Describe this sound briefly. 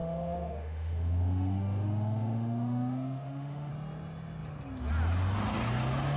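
Modified cars' engines and exhausts accelerating away, the pitch climbing and dropping back at each gear change.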